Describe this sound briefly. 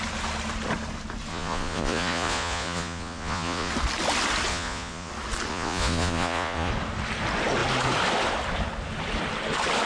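Small river waves lapping and splashing against the stone steps of the embankment, with gusts of wind on the microphone.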